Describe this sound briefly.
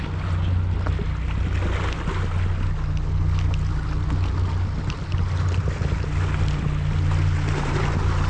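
A boat's engine running steadily with a low hum, wind and waves around it.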